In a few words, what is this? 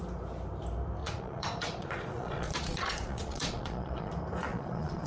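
car horn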